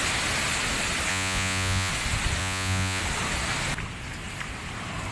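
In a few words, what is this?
rain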